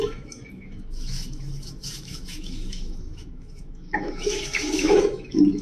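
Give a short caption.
Wet hands splashing and rubbing water over the face and beard, wetting it before lathering for a shave.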